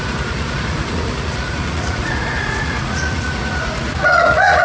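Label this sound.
rooster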